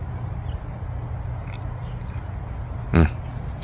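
A low, steady background rumble, with one short low vocal hum, a hesitation "hmm" from a person trying to recall a word, about three seconds in.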